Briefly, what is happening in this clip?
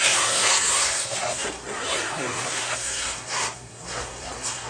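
Garden hose spray nozzle hissing as water is sprayed over a pickup truck.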